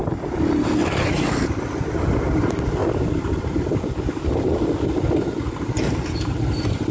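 Motorcycle engine running steadily as the bike rides along, with road and wind noise.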